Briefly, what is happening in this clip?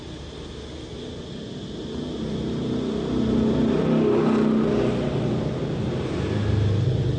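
A passing motor vehicle.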